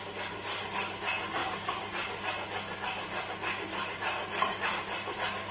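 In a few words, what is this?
grater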